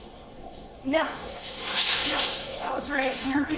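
Steel tape measure blade retracting into its case: a loud, hissing rush lasting about a second and a half, starting about a second in.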